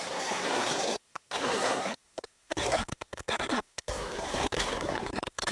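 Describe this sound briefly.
Steady rushing of river water.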